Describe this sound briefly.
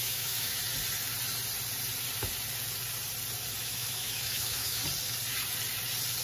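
Beef steak searing in hot oil in a frying pan, sizzling steadily.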